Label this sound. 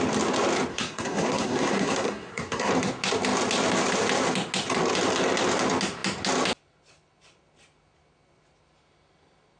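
tapping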